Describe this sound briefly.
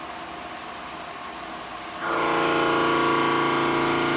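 Park Industries Saber 5-axis CNC bridge saw cutting a stone countertop slab.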